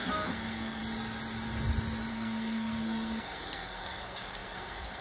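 Light clicks and rattles of hollow 3D-printed PLA test pieces being handled, with a faint steady hum that cuts off about three and a half seconds in.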